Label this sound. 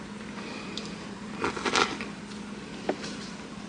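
sipping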